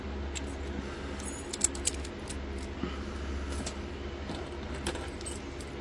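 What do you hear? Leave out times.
Scattered sharp metallic clicks and clinks of a padlock and steel lock picks being handled between picks.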